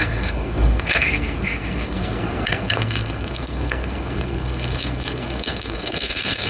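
Multi-blade hand slicer's steel blades cutting down through a solid bar: a few faint taps and scrapes, then a sharp click and a crisp scraping, crunching cut near the end, the loudest part.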